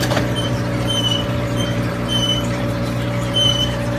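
Steady electrical hum of running aquarium equipment, with short high chirps recurring about once a second and a single click just after the start.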